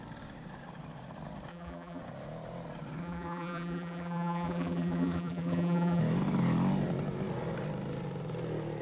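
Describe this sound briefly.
Motorcycle engines passing by.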